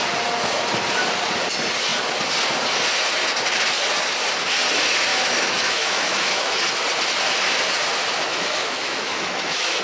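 Freight train of covered hopper wagons rolling past: a loud, steady rush of steel wheels running on the rails.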